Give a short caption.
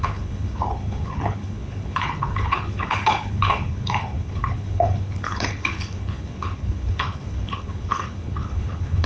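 Dog gnawing on a bone: faint, irregular crunches and clicks of teeth on bone.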